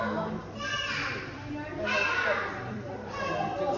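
Children's voices in a large indoor hall: indistinct chatter and calls in short bursts about once a second, over a steady low hum.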